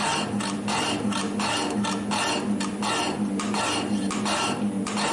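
Metal shaper cutting a metal workpiece: a regular rasp of the tool on each stroke of the ram, a few times a second, over the steady hum of the machine's motor.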